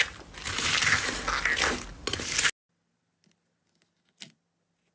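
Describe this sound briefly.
Slime worked by hand.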